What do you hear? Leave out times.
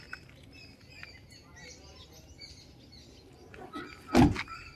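Small birds chirping now and then in the background.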